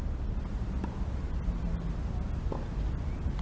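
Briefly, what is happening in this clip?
Steady low rumble with about five faint, sharp knocks spaced unevenly, from tennis balls being struck and bouncing on the court.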